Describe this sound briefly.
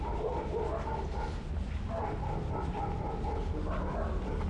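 A dog barking and yelping repeatedly.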